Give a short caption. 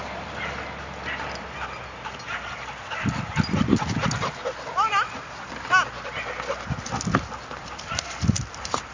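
Puppies yipping and giving short barks at intervals while playing in a group, some calls sliding quickly in pitch.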